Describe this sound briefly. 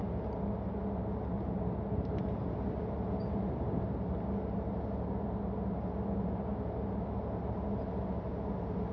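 Steady machinery drone of a tanker under way at sea, a low hum with a few held tones.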